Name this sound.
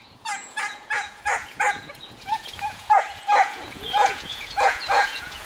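dog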